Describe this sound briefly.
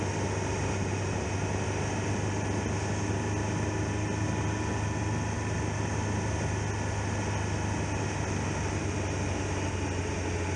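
Triumph Tiger Explorer XRx motorcycle's three-cylinder engine running at a steady cruising speed, with wind and road noise, the pitch drifting only slightly.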